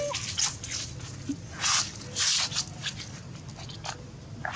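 About six short, dry rustling crunches at irregular intervals, the loudest about halfway through, from a baby monkey chewing lotus and moving about on dry leaf litter.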